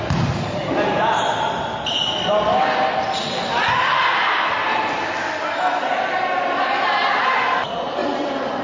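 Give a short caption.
A volleyball rally in a large gym: the ball is struck hard by hands and arms several times in serve, passes and a spike, sharp slaps that echo in the hall.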